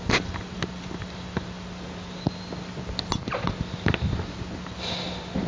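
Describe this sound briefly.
Small handling noises at a wooden lectern: scattered light clicks and knocks.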